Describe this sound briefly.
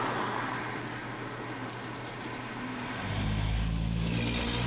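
An approaching locomotive gives a steady low drone that grows slowly louder.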